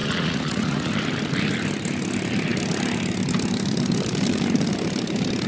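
A single-engine WWII propeller fighter's piston engine runs at a steady low drone as the plane taxis.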